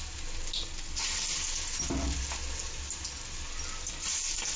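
Bottle-gourd-leaf pakoras sizzling in hot refined oil in a kadhai, just after the last of the batter has gone in. The sizzle swells twice, and there is a light knock about two seconds in.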